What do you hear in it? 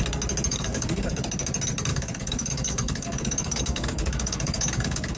Sound effects > Other mechanisms, engines, machines
MECHGear-Samsung Galaxy Smartphone, CU Two, Cranking Together, Drawbridge Nicholas Judy TDC
Mechanical gears cranking. Useful for a drawbridge. Recorded at Bass Pro Shop.